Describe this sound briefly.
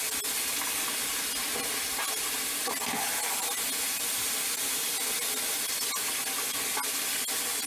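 Teeth being brushed with a toothbrush, over a steady hiss that runs throughout, with a few brief knocks.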